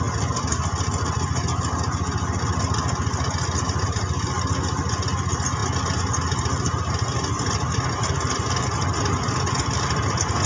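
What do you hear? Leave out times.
A motor vehicle's engine running.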